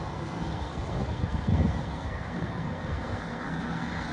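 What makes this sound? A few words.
kart engines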